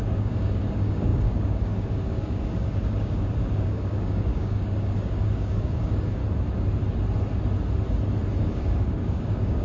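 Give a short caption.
Steady low rumble of a car driving at highway speed: engine and tyre road noise.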